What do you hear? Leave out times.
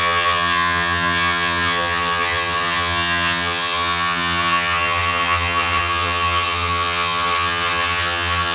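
Electric drive motor and gearbox of an RC scale dump truck whining steadily as it crawls through mud, over a constant hiss.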